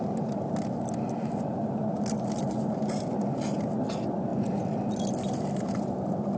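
Dog collar tags jingling in short bursts as the dogs jostle, loudest about two and a half and five seconds in, over a steady low noise.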